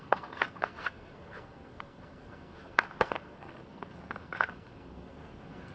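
Husky gnawing and working at a cardboard toilet-paper tube to get a treat out of it: clusters of sharp crackling clicks from teeth on cardboard, about half a second in, around three seconds, and again near five seconds.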